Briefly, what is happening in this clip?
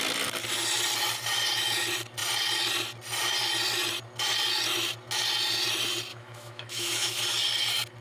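Wood lathe spinning a wooden rolling-pin blank while a wide flat turning chisel shaves it: a steady motor hum under a rough hissing cut that comes in passes with short breaks between them.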